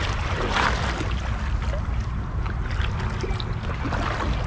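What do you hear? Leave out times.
Legs wading through a shallow creek, water sloshing and swishing around them with each stride.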